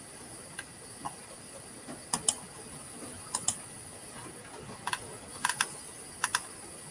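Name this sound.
keyboard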